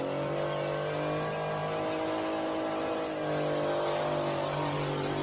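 Diesel school bus engine held at high, steady revs during a burnout.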